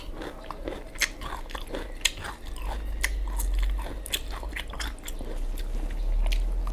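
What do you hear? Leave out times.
Close-miked crisp crunching bites and chewing of single-clove garlic, in many irregular sharp crunches, with the crackle of its papery skin being peeled between bites.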